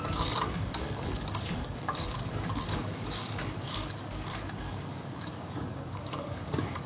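A 10 mm ratcheting wrench clicking as it backs a nut off an engine bracket. The clicking comes in repeated strokes for about the first five seconds, then thins to a few scattered clicks.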